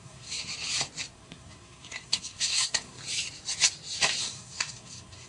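Stained paper pages of a handmade journal being turned one after another by hand: faint, irregular rustles and flicks of paper.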